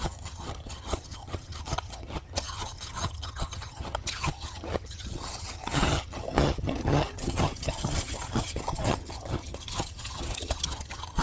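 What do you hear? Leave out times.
Close-miked biting and chewing of chunks of freezer frost: dense, continuous squeaky crunching.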